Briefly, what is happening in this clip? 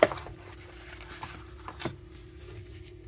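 Packaging being handled as a small cardboard product box is opened and the device lifted out: a few soft taps and clicks.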